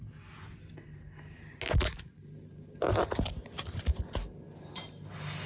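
Kitchen handling of a dish holding a microwaved cabbage head: one loud thunk about one and a half seconds in, then a quick run of knocks and clinks, and a short rustle near the end.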